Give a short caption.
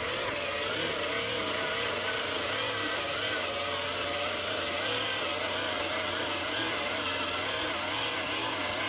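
Backpack brush cutter's small engine running fast, its pitch wavering up and down as the home-made weeding head fitted in place of the blade works through tall weeds in the rice paddy.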